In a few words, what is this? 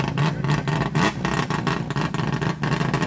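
car engine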